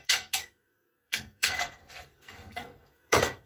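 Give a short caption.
Steel parts of a gravity boot clattering and clanking while being worked at a hydraulic press and workbench.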